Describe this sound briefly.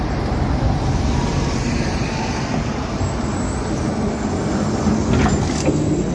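City street traffic with trolleybuses passing close by.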